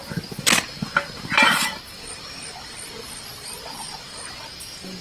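A few sharp clicks and a short scraping rustle in the first two seconds as food and camp cookware are handled, over a steady chorus of night insects with a regular high chirp.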